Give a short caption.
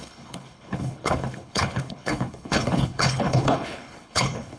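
Metal parts clicking and knocking as a magneto drive is worked onto the keyed governor shaft of a 1927 John Deere D.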